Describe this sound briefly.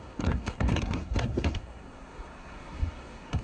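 Knocks, clatter and scraping on the hull of a plastic fishing kayak as things are handled on deck, in two bursts.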